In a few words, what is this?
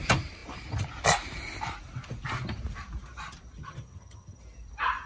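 dog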